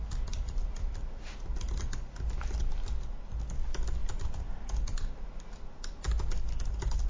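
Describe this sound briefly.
Typing on a computer keyboard.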